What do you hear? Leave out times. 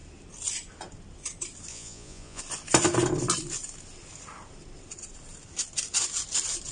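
Skin being scraped off a large carrot with a blade in short repeated strokes.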